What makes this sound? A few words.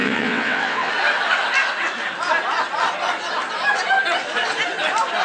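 vocal sound effect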